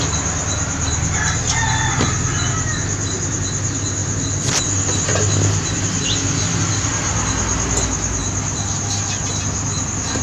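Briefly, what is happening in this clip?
Insects chirping steadily in a high-pitched, evenly pulsing trill.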